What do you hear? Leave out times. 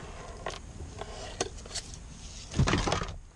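Plastic glove compartment of a Toyota Camry being handled and pulled free of the dashboard: scattered plastic knocks and rattles.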